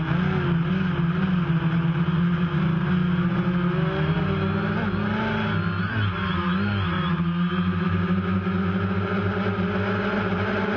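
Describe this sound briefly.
DJI Phantom quadcopter's four electric motors and propellers buzzing steadily, heard from a camera on the drone itself.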